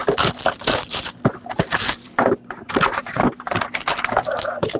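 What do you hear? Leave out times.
Hockey card box and card pack wrappers being torn open and crinkled by hand: quick clusters of ripping and crackling.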